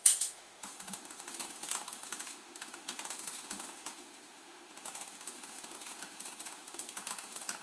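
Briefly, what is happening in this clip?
Typing on a MacBook's built-in laptop keyboard.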